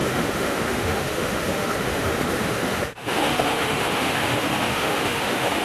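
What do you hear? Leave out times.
Steady rush of running water, a noisy hiss without any tone.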